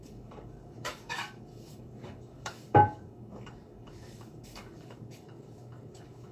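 Four sharp knocks and clatters of kitchenware, the loudest a clink about two and a half seconds in that rings briefly, over a faint steady hum.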